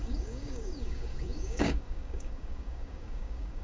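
Stepper motors of a Vevor S4040 desktop CNC whining in pitch sweeps that rise and fall as the gantry speeds up and slows down while tracing a job outline, with one sharp click about two seconds in. The job ends in a crash: the machine was driven past the edge of its travel area.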